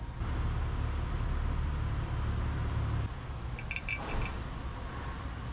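A steady low rumble, with hand tools and bolts clinking on the metal of a fire pump's bearing housing as it is bolted up; one short, ringing metallic clink about four seconds in.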